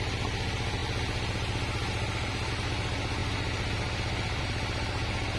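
Diesel-engine-driven band sawmill running steadily, its band saw blade ripping a board of wadang timber.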